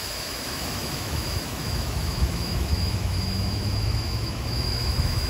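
Crickets trilling, a steady high chirr with short breaks, over a faint low rumble.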